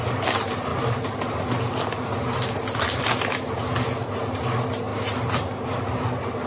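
Small clicks and rustles of hands handling seeds and a small seed container over a plastic seed-starting cell tray, in scattered bursts with a cluster a little past the middle. A steady low hum runs underneath.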